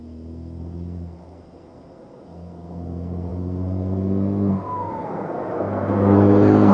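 Straight-piped 3.0 TDI V6 diesel car accelerating toward the microphone in three pulls, each rising in pitch and then dropping off, getting louder each time. Near the end it passes close by at its loudest, with a high whistle that falls in pitch as it goes past.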